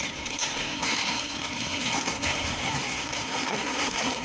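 Several plastic crisp packets of Balaji wafers being crinkled and torn open, a continuous rustling crackle, with two louder snaps near the end.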